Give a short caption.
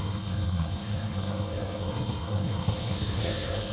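Automatic tunnel car wash running, heard from inside the car: a steady machine hum with water spraying over the car.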